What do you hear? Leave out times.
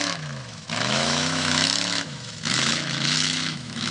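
Mud truck engine revving hard as it churns through a mud pit.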